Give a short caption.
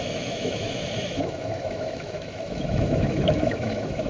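Scuba diver breathing through a regulator underwater.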